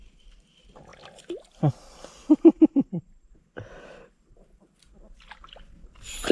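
Water splashing and dripping as a small fish is reeled up out of the river on a spinning rod. In the middle comes a quick run of about six short low pulses.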